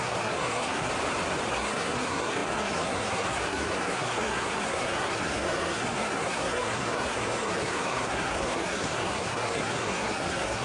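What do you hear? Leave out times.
Fast-flowing river rushing steadily, a constant even wash of water noise.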